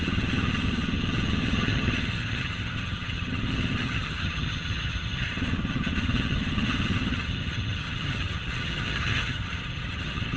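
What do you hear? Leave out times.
Royal Enfield Bullet 350 single-cylinder engine running as the motorcycle rides along at steady speed. The engine note drops and picks up again several times.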